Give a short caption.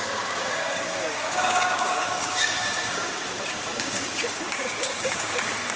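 Table tennis balls repeatedly clicking off bats and the table in a hall, with voices chattering in the background. A couple of brief high squeaks stand out.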